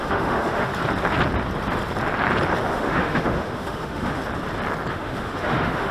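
Strong wind blowing across the microphone, a loud, dense rush.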